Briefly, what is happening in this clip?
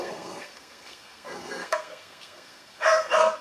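H'Mong bobtail dog growling as a guard warning: drawn-out growls in bouts.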